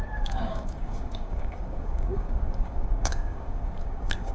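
Close-miked chewing of pinakbet vegetables and pork eaten by hand, with scattered wet mouth clicks and smacks.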